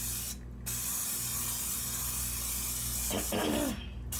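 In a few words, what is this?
aerosol spray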